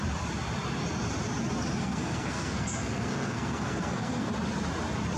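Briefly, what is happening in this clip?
Steady outdoor background rumble, like distant road traffic, with a few brief faint high chirps.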